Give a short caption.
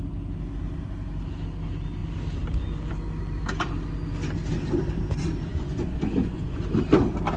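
Mini excavator's engine running steadily, with irregular crashes and scraping as it breaks up building debris.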